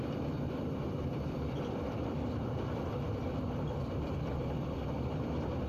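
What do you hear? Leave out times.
Class M4 (Montreal Locomotive Works MX-620) diesel-electric locomotive running along the line: a loud, steady low engine drone mixed with wheel-and-rail noise.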